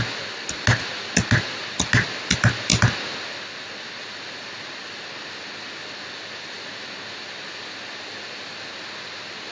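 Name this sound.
computer keyboard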